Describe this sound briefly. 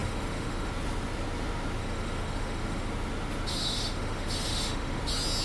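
Mercedes-Benz NG 265 city bus running with a steady low rumble, heard from inside.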